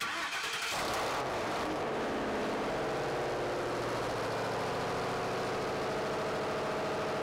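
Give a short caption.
Cold start of a Ford Panther-platform 4.6-litre V8 with a muffler delete, stock resonator and 2.5-inch H-pipe exhaust.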